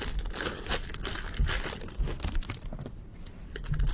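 Foil trading-card pack wrapper crinkling and tearing as gloved hands open it, a run of quick crackles, loudest near the end.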